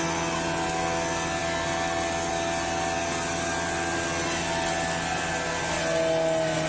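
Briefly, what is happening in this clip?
Flour mill's electric motor and belt-driven grinding machine running steadily while grain is fed through its hopper.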